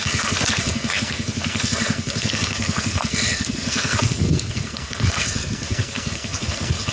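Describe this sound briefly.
Wet mud squelching and splatting in scattered bursts as hands dig and scoop through it, over a steady low motor-like throbbing.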